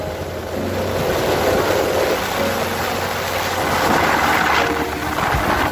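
Outboard motor running steadily as an aluminium boat travels at speed, with the hiss of wind and spray off the hull swelling and easing; a few low knocks near the end.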